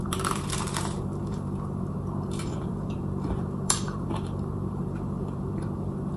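Biting into and chewing toasted bread with avocado: a few soft crunches in the first second, then scattered fainter crunches and a sharper click about four seconds in, over a steady low hum.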